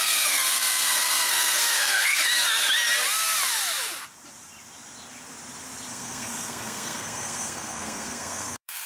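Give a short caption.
Makita 40V XGT brushless top-handle chainsaw cutting through a square softwood post under heavy feed pressure.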